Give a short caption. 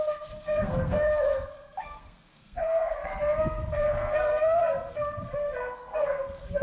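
A pack of beagles baying in chorus as they run a rabbit's trail, the dogs in full cry.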